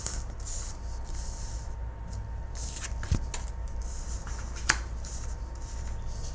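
Tarot cards being handled and slid back into the deck: a soft papery rustle with scattered clicks, a low thump about three and a half seconds in and one sharp snap of a card about five seconds in.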